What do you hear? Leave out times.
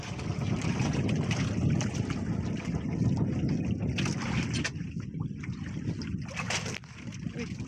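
Wind blowing across the microphone over sea water lapping against a small boat's hull.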